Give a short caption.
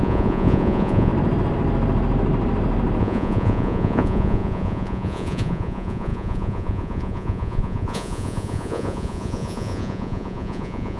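Interior running sound of a Mitsubishi Fuso Aerostar city bus with a manual gearbox: diesel engine and road noise easing off, a quieter stretch with a brief hiss of air.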